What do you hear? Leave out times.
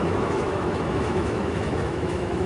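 An intermodal freight train of wagons loaded with semi-trailers rolling past with steady wheel-on-rail noise.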